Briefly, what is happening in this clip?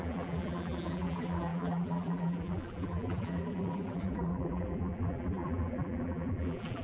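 Go-kart engine running hard under the driver, heard onboard, its pitch rising and falling gently with the throttle through the corners, over a steady haze of tyre and wind noise.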